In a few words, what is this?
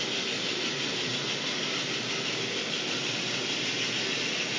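model train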